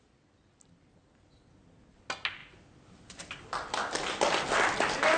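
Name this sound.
crowd applause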